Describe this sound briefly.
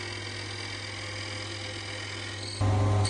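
Sieg C3 mini metal lathe running, its motor humming steadily while a high-speed steel tool cuts a hardwood blank.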